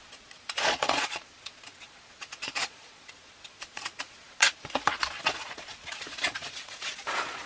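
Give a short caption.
A cardboard shipping box being opened and unpacked by hand: irregular bursts of scraping, crinkling and rustling from the cardboard and the tissue-paper wrapping inside.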